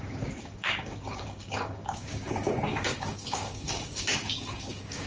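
A beagle chewing a burger: faint, wet smacking and chomping clicks at irregular intervals, the loudest about a second in and about four seconds in.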